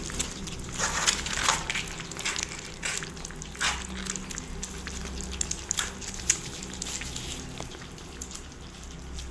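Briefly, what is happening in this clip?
Kittens scrambling about in a cardboard box: a steady stream of small clicks, taps and scratches from paws and claws on the cardboard, mixed with the crunching of dry cat food being eaten.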